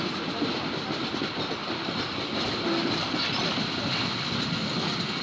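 Heritage passenger train rolling over the station tracks, heard from on board: a steady rumble and rattle of wheels on the rails, with a thin, steady high whine over it.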